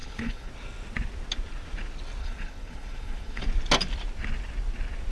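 Scattered knocks and rattles of an aluminum canoe hull and gear as a deer carcass is shifted inside it, with one sharp knock about three and a half seconds in, over a low rumble.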